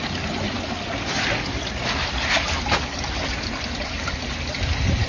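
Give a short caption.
Small waterfall trickling over sandstone into shallow rock pools, a steady trickle.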